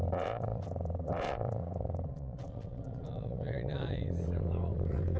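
Subaru BRZ's flat-four engine heard at the exhaust tips, blipped twice in the first two seconds and then idling steadily.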